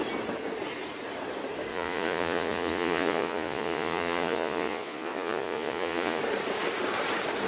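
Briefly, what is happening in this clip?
Freight train cars rolling past at close range: a steady rumble and clatter of steel wheels on the rails, with a constant ringing tone under it.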